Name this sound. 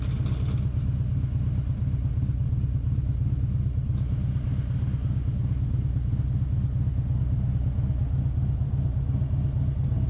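motorcycle engine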